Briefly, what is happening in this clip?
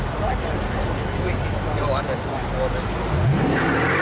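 Mercedes C63 AMG's 6.2-litre V8 through an aftermarket IPE exhaust, revved again and again, pitch climbing and falling with each blip.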